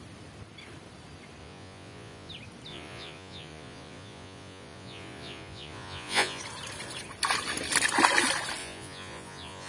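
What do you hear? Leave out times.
Water splashing and sloshing now and then at the river's edge. A few splashes are sharp and a couple are longer, with faint bird chirps in between.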